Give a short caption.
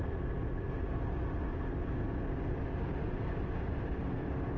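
Can-Am Ryker 900's three-cylinder engine running at a steady cruising speed, heard from onboard while riding, with heavy wind rumble on the microphone.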